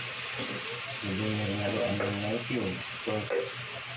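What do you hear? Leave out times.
Pork cubes sizzling as they brown in a nonstick frying pan, stirred with a spatula that scrapes and taps the pan a few times.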